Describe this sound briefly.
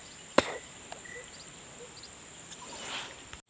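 Steady high-pitched insect drone over quiet swamp ambience, with short chirps in runs of three or four.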